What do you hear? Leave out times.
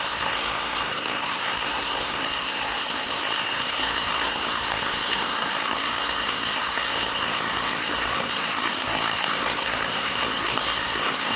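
Rotary hammer drill boring into concrete with a large four-flute bit, running steadily at an even level.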